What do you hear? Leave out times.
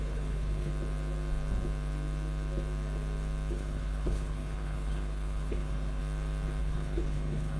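Steady electrical mains hum, a low drone with many steady overtones, with a few faint short taps and scrapes over it.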